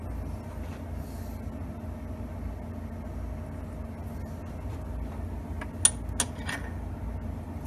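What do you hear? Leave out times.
Van Norman valve refacer's grinding motor running.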